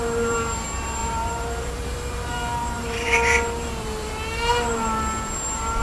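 Distant buzzing whine of a small foldable flat-plate RC airplane's electric motor and propeller, its pitch wavering slowly as the plane flies. A brief, louder burst of higher-pitched noise comes about three and a half seconds in.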